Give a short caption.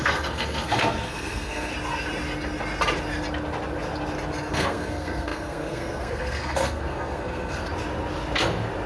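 KMZ passenger lift car running in its shaft at 0.71 m/s, heard from the car roof.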